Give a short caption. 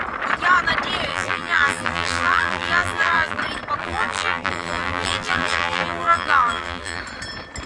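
Strong gusty wind buffeting the microphone.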